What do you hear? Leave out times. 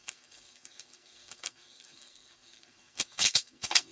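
Stiff cardboard crackling and creasing as it is folded by hand.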